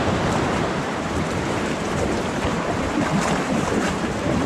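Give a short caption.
Small waves lapping and washing against shoreline rocks, with wind buffeting the microphone, and a single brief thump late on.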